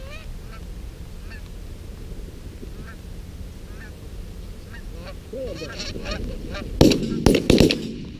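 Canada geese honking as a flock comes in over the decoys, the calls growing busier, then a rapid volley of shotgun shots about seven seconds in, four or five cracks inside a second, and one more shot near the end.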